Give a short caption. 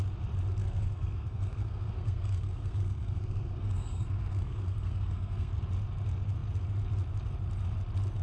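Steady low rumble of wind on the microphone and tyre noise while riding a bicycle.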